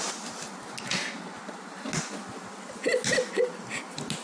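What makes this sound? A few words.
tortoise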